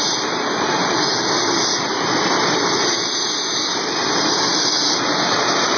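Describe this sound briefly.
Aloe vera brush washer running: water spraying from rows of overhead nozzles onto turning brush rollers, a steady rushing of water with machine noise under it.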